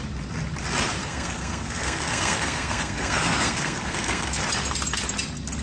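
Foil packing wrap crinkling and rustling as it is tugged and peeled off a large machine, in several swishing pulls, the loudest about three and a half seconds in, then a run of fine crackles.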